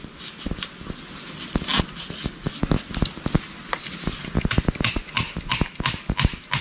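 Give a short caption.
A green bamboo stake being driven into stony forest ground with repeated blows.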